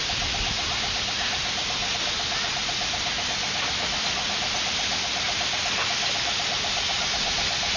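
Narrow-gauge steam locomotive moving slowly with a steady hiss of steam, with a fast, even ticking running under it.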